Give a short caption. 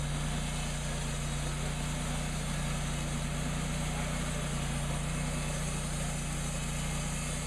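Engine of an EZ Boardwalk portable band sawmill running steadily under load while its band blade cuts along a log, a constant low hum.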